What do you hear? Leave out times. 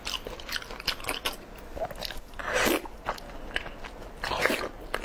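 Close-miked eating: biting into and chewing pieces of braised beef tendon coated in spicy sauce.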